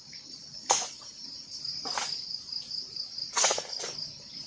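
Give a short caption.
A steady pulsing insect chorus.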